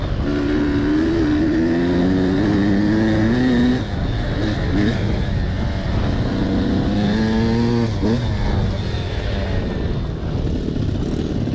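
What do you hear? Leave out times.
300 cc two-stroke enduro motorcycle engine being ridden, its revs repeatedly climbing and dropping as the throttle is worked, with wind and riding noise on the bike-mounted microphone.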